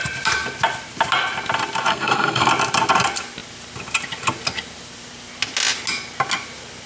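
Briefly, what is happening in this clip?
Large 470 µF electrolytic bus capacitors being twisted and pulled out of their round seats in an aluminium VFD housing.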